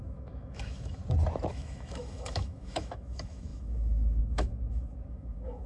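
Steering-wheel control buttons on a Ford F-150 clicking several times as the instrument-cluster menu is scrolled, over the low rumble of the truck's engine idling. A brief hum-like sound comes about one and a half seconds in.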